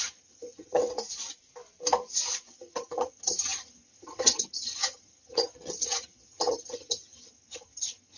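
Hands tossing and squishing cut raw potato fries coated in butter and seasonings in a stainless steel bowl, a wet rustling in repeated strokes about one or two a second, to coat them evenly.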